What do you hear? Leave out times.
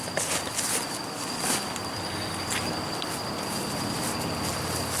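Crickets singing, a steady high trill.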